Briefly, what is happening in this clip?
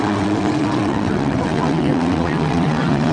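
A pack of street stock race cars racing on a dirt oval, their V8 engines loud and continuous, the engine pitch rising and falling as the cars lap the track.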